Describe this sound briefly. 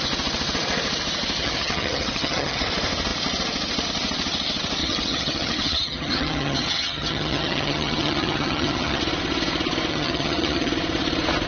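Homemade circular saw bench ripping a mahogany log lengthwise: the spinning blade cuts steadily through the wood over the running of its stationary engine.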